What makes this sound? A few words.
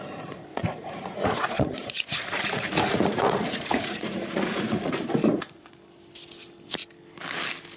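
plastic wrapping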